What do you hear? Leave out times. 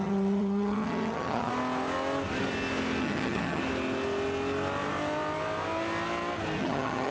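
BMW M3 race car's engine, heard from inside the cabin, revving up under acceleration and dropping back as it slows, over and over through the lap.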